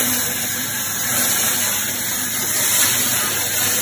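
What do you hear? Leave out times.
2000 W handheld fiber laser cleaning head ablating rust from a steel plate: a steady, high hiss while the beam sweeps the surface.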